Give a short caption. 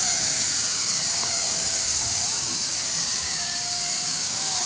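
WLToys V333 Cyclone II quadcopter flying at full speed: a steady, high electric-motor and propeller buzz whose pitch sweeps up and down as it flies around.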